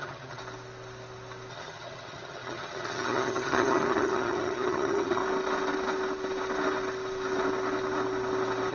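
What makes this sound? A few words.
tube radio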